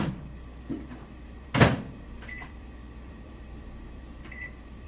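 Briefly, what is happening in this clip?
Kitchen handling around a microwave oven.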